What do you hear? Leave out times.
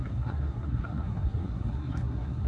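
Pot of chicken noodle soup boiling steadily, with small bubbles popping in scattered faint ticks.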